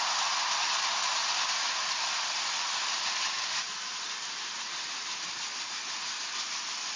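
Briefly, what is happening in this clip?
Hornby O gauge tinplate model trains running on tinplate track: a steady metallic rattle and hiss of wheels and mechanism.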